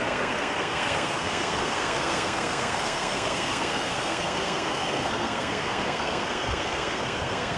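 Ocean surf breaking and washing up the beach, a steady, even rush of waves.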